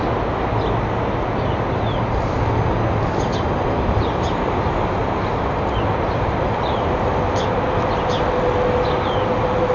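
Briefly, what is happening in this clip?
Diesel train noise at the lineside, with small birds chirping throughout.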